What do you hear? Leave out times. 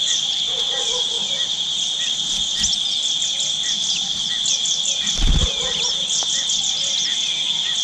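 Steady, high-pitched drone of insects, like crickets.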